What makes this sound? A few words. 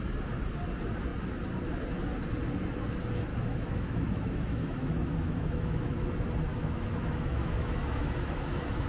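car traffic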